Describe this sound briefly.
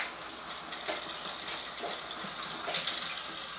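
Shower water spraying and splashing into a cut plastic bottle held under it: a steady hiss of falling water with scattered droplet pops, used to simulate rain filling a homemade rain gauge.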